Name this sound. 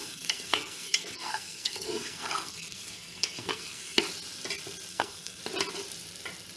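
frying food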